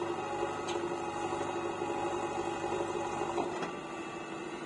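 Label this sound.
backhoe engine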